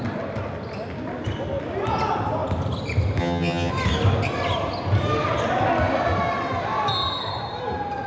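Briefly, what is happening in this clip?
A basketball dribbling and bouncing on a hardwood gym floor during play, among the voices of players and spectators echoing in a large gym.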